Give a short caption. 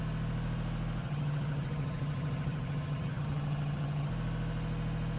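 An engine idling steadily with an even low hum, most likely the work platform's vehicle engine kept running beneath the crew.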